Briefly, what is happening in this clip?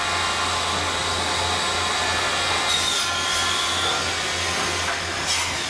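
Woodworking machinery running steadily, a dense mix of saw and dust-extraction noise with a low hum and a few whining tones.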